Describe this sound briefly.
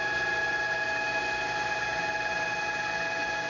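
Li Chou automatic facing and centre-drilling machine running: a steady, even whine made of several constant tones from its spindle heads as they work the ends of a clamped steel bar.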